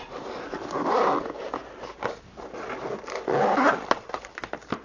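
A zipper on a nylon Maxpedition pouch being pulled open around its edge in three long strokes. Small clicks and taps come between the strokes.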